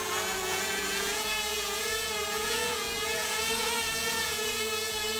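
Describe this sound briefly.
The three brushless electric motors and propellers of an E-flite Mini Convergence VTOL model airplane spool up and hover.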